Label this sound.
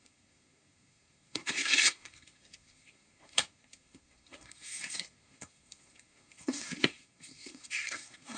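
paper pages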